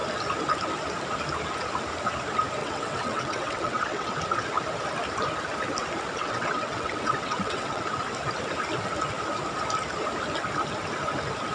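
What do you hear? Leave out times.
River water rushing over rocks and shallow rapids.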